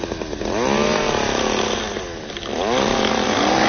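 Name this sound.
chainsaw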